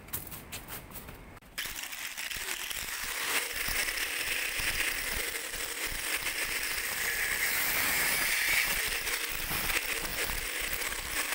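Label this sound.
angle grinder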